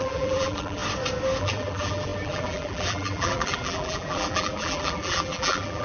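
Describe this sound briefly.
Cloth rubbing and wiping a plastic petal-style screw-mount lens hood, with irregular scrapes and light knocks as the hood is turned in the hands.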